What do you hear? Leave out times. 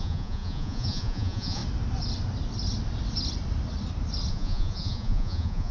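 Outdoor chirping.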